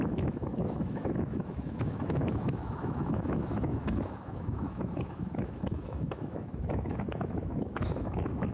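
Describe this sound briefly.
Heavy wind buffeting on the microphone of a moving vehicle, over the vehicle's running and road noise.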